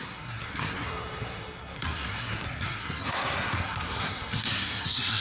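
A basketball bouncing on a hardwood gym floor, several irregular thuds, with one louder noisy burst a little before three and a half seconds in.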